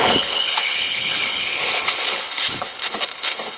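Glass cab door of a Kubota crawler tractor slammed shut once with a sharp bang, followed by a high ringing tone for about a second and a half.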